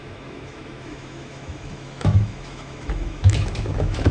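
Handling noise from a metal collector's tin and its contents: a sharp click a little past two seconds in, then a run of clicks and taps with a low hum in the last second and a half.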